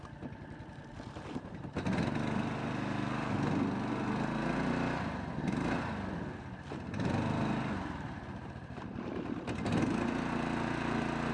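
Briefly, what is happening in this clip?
Mud Buddy mud motor running on a canoe, first at low throttle.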